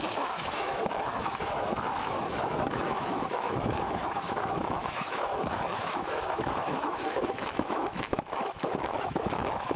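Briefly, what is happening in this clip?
A snowboard sliding down a packed snow trail, its base and edges scraping over the snow with a steady crackling hiss.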